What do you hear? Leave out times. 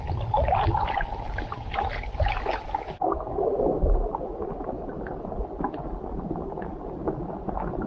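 Canoe paddle strokes dipping and splashing, with water gurgling.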